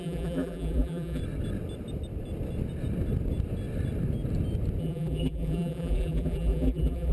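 Airflow buffeting the microphone of a paraglider in flight: a steady low rushing. Faintly behind it, a variometer gives short, regularly repeated beeps.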